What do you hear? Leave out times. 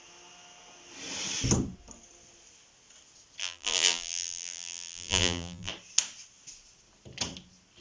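PVC inner secondary-glazing window being slid open and shut inside a sash window: a series of separate sliding scrapes and knocks as the frame moves and seats.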